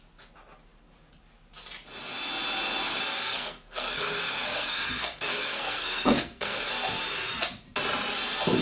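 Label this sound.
cordless drill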